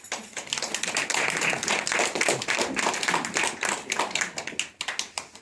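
An audience applauding, starting just after the sound begins and thinning to scattered claps near the end.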